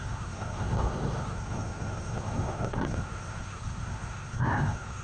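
Water lapping and sloshing against a small boat over a steady hiss, with a few light knocks and splashes around the middle. About four and a half seconds in comes a brief low grunt-like voice sound from the angler.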